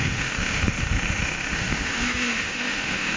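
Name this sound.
model airplane engine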